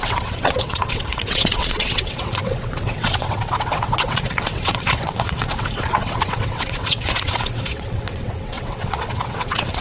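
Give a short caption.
Close-miked eating sounds: wet chewing, smacking and mouth clicks while eating saucy masala macaroni, coming irregularly throughout.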